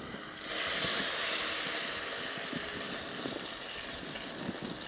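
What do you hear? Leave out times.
Tamarind water poured into a pan of hot oil and fried raisins, sizzling and hissing as it hits the oil.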